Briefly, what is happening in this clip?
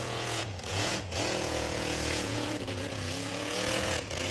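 Monster truck engine running hard, revving up and down over and over.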